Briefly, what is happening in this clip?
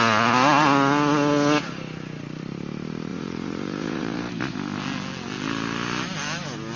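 Honda CR250 single-cylinder two-stroke dirt bike being ridden hard, its engine note climbing and dropping as the throttle opens and shuts.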